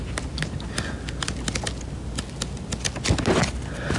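Pages of a worn paperback comic book being flicked through under a thumb: faint quick paper ticks and flutters, with a few louder handling sounds near the end.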